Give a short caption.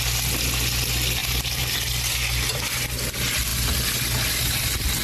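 Pork belly and garlic scapes sizzling in a frying pan on a portable butane burner, a steady frying hiss over a continuous low rumble.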